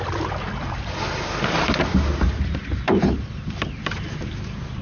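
A few sharp knocks and clatters of gear against a fishing kayak, about two, three and four seconds in, the one near three seconds the loudest, over a low steady rumble.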